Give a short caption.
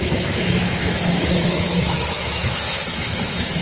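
Passenger train coaches rolling past on the track.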